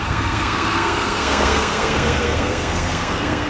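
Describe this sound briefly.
Road traffic at a near standstill: engines idling close by, with a steady low engine hum and vehicles swelling past now and then.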